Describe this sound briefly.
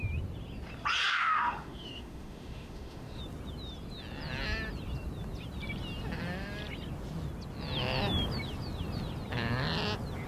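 Puma cubs calling: many short high chirps.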